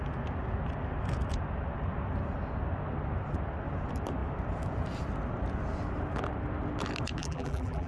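A new T/A's engine idling steadily, heard at the exhaust tip as an even low rumble, only partly cold. Scattered clicks and rubbing from the phone being handled come about a second in and again near the end.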